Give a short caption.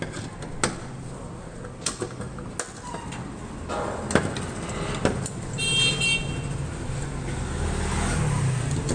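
Steel needle-nose pliers clicking and scraping against the metal terminal strips and diode clips of a rusted solar panel junction box, in a run of short sharp clicks, as burnt bypass diodes are worked loose.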